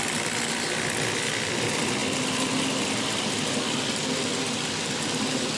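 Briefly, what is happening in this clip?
N scale model freight train running along the track, with the steady mechanical whir of the locomotive's small motor and its rolling wheels.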